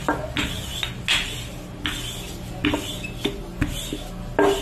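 Rolling pin knocking and clicking against the countertop while rolling out bread dough: about ten sharp, irregular taps, the loudest right at the start and near the end.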